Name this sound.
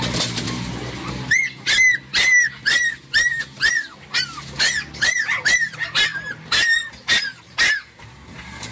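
puppy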